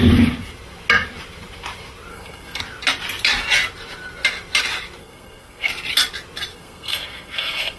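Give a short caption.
A knife scraping chopped chicken off a wooden cutting board.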